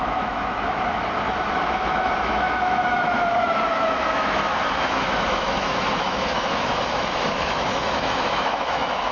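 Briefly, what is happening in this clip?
A long container freight train passing at speed.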